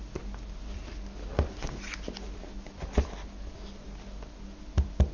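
Cardboard smartphone box handled and turned over on a desk: a few light taps of the box on the surface and a brief scrape around two seconds in, then three quick knocks near the end, over a steady low hum.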